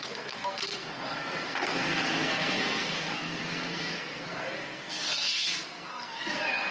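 Metal parts of a VE distributor diesel injection pump being handled as its drive shaft is pushed into the pump housing: a quick run of light clicks, then a sharper knock about one and a half seconds in, with handling noise and a brief hiss near the end.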